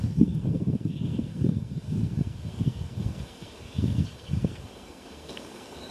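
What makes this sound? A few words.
wind and birds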